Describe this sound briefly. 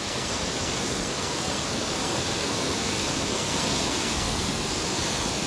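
Ocean surf breaking and washing in as a steady rush of white water against a rocky shoreline.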